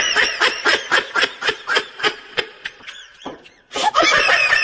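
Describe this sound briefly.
Laughter.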